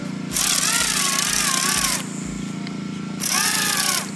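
A pressure washer's engine runs steadily with a low pulsing thump about twice a second. Twice, a louder hissing whine with a wavering pitch rises over it as the mini drone's small motors spin up the propellers driving the LEGO boat, the second burst shorter.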